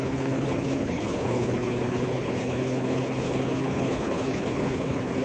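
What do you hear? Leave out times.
Kawasaki ZX9R's inline-four engine, fitted with an aftermarket Akrapovic exhaust, running steadily at road speed, with wind noise on the microphone.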